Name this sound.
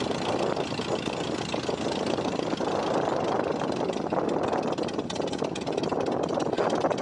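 aircraft engine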